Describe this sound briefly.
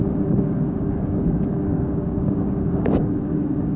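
Marine travel lift running steadily as it slowly hoists a cabin cruiser out of the water in slings.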